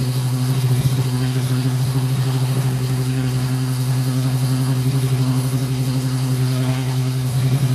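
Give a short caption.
American Drones 'Eagle' hexacopter's electric motors and propellers humming steadily in flight: a strong low tone with several higher overtones.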